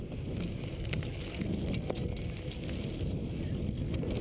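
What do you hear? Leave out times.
Mountain bike ridden fast down a dirt singletrack: wind buffeting the chest-mounted camera's microphone and tyre noise on the dirt, with scattered clicks and rattles from the bike over bumps.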